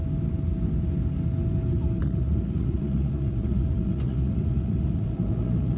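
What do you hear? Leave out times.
Jet airliner cabin noise during descent: a steady low rumble of engines and airflow.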